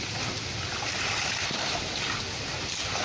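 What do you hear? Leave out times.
Water splashing and sloshing, with rustling and knocking of water hyacinth stems as a fishing net is hauled in through the floating plants by hand. There are irregular bursts of short splashes rather than a steady sound.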